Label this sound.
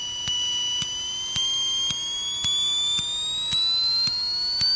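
aircraft engine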